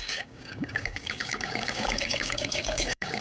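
Liquid being poured from a bottle into a cup, glugging and bubbling. It starts about half a second in, with one brief break near the end.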